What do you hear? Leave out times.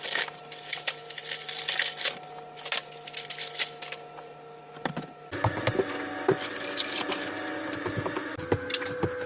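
Hands handling packets of press-on nails and a metal wire basket rack: scattered light clicks, taps and small metallic clinks. A faint steady hum runs underneath.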